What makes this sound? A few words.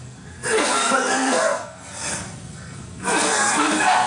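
cough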